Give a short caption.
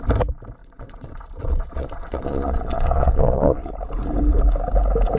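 Underwater sound picked up by a diver's camera: water swishing and gurgling around the housing, with a deep rumble and frequent sharp knocks from handling the spear and fish.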